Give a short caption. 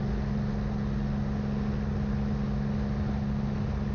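Triumph motorcycle engine, hauling a sidecar, running steadily at highway cruising speed: a constant drone with no change in revs, over a rumble of wind on the microphone.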